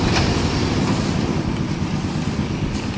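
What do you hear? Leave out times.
Concrete mixer machine running steadily, its engine noise low and pulsing.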